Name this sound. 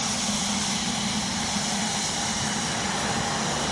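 jet engine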